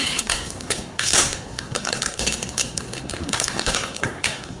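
Protective plastic film being peeled off a Samsung Galaxy Z Flip 3's screen, giving irregular crackles and clicks, with one louder crackle about a second in and a quick run of them near the end.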